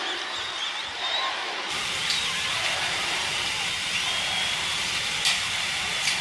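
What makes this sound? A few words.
ambient noise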